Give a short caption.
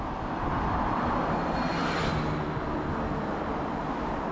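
Steady road traffic noise along a busy street.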